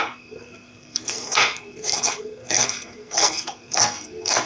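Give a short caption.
Kitchen knife chopping a green onion on the counter.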